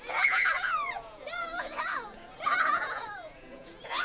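Children's high-pitched voices talking and calling out in several short bursts.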